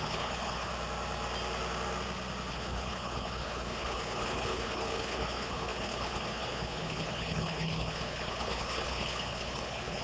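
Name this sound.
tractor engine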